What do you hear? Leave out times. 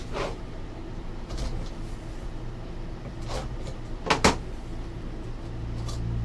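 Hands handling a small cardboard trading-card box and its cards on a table: scattered knocks, taps and rustles as the box is picked up, opened and the cards are slid out.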